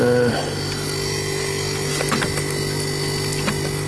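Steady low electrical hum from a just-switched-on Tecumseh Silensis refrigeration condensing unit, with a few light clicks about halfway through.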